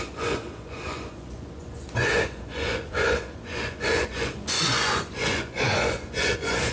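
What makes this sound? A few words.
breathing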